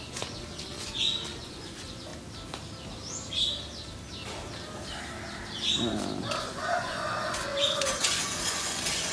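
Birds calling in the background: short high chirps every couple of seconds, and a longer, lower call from about five and a half seconds in that PANN takes for a chicken.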